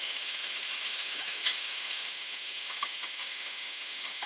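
Flower mathri dough deep-frying in hot oil on a low flame: a steady sizzling hiss with scattered crackles and a louder pop about one and a half seconds in. A few light clicks come near the end as a wire skimmer moves the pieces in the pan.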